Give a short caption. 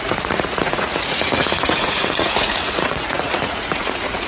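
Rain pattering on a poncho tarp shelter overhead.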